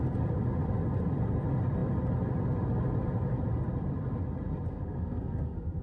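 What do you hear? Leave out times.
Loud, steady rumble of engine and airframe noise inside the cabin of a Delta Airbus A320 on arrival.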